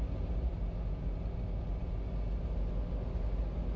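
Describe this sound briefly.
Inside the cabin of a Vortec-swapped Land Rover Discovery II SE cruising at steady highway speed: a steady engine drone mixed with road and tyre noise.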